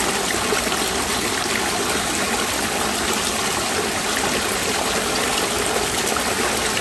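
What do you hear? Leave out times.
Waterfall running, a steady, even splashing rush of water with no breaks.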